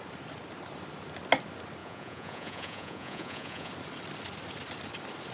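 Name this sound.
hand polishing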